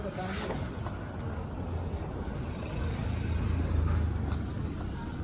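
A car driving slowly past close by, its engine and tyres a low rumble that builds to its loudest about three and a half seconds in, then eases.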